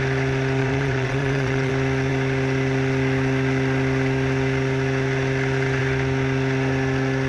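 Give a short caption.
Motor and propeller of a radio-controlled Sport Cub model airplane in flight, heard from a camera on board: a loud, steady drone whose pitch holds nearly constant at cruise throttle.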